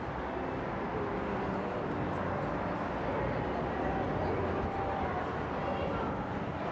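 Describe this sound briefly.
Steady outdoor ambience: a low, even rumble like distant traffic, with faint indistinct voices in the background.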